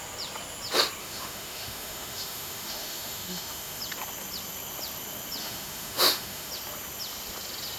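Outdoor ambience of animal calls: a high, steady drone under short falling chirps repeated about twice a second, with two short, louder calls, one about half a second in and one about five and a half seconds in.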